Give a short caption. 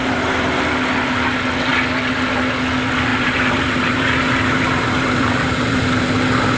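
Piston engine and propeller of a WWII fighter heard from inside the cockpit, running steadily in flight as a loud, even drone.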